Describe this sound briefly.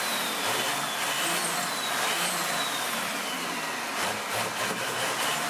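Cummins diesel with twin P-pump injection pumps, revved up and down over and over by hand throttle at the pumps. A high turbo whistle climbs with each rev and falls slowly between them.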